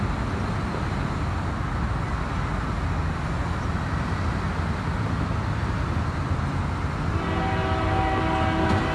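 Approaching train's low, steady rumble in the distance; about three quarters of the way through, the locomotive's air horn sounds a steady multi-note chord that is still going at the end.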